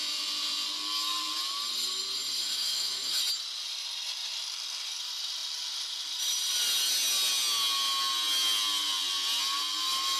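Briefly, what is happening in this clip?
Handheld angle grinder with a cutting disc running and cutting into the edge of a wooden board.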